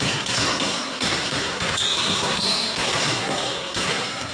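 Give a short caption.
Several basketballs dribbled at once on a hardwood court: irregular, overlapping bounces, with short high-pitched sneaker squeaks now and then.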